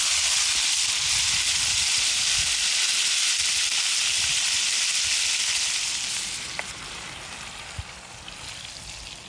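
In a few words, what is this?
hiss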